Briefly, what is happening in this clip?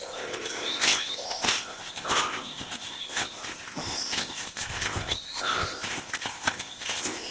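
Footsteps crunching and rustling through dry leaf litter on a forest path. Over them, a bird calls again and again with short, high, falling whistles.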